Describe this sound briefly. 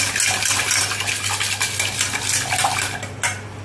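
Wire balloon whisk beating milk and flour in a stainless steel saucepan: a quick, uneven rattle of clicks and scrapes as the wires hit the pan, working out the flour lumps for a pastry cream.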